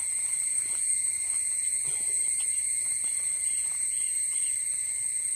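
Steady shrill insect chorus: a continuous high tone with a weaker, lower band beneath it, unchanging throughout. Faint soft ticks of hands handling wet spice paste sit under it.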